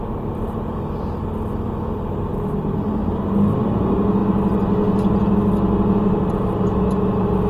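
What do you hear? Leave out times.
An 8x4 truck's diesel engine pulling under load as the truck reverses uphill, heard from inside the cab.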